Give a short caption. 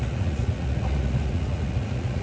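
Excavator's diesel engine running steadily, a continuous low drone.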